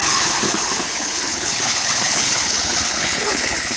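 Garden tractor engine running at speed as the tractor drives away, getting a little quieter as it goes.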